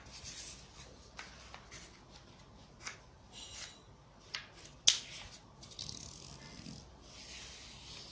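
A sheet of origami paper being handled and folded in half corner to corner: light crackles and taps, a sharp snap about five seconds in, then rustling as the fold is rubbed flat and creased.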